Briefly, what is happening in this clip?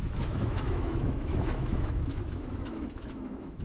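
Outrider Coyote electric four-wheel-drive ATV driving over rough ground: a low rumble of tyres and chassis, with many short clicks and crackles from debris underneath.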